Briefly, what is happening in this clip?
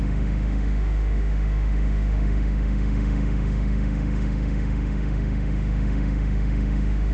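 Steady low background hum with a few constant low tones, unchanging throughout.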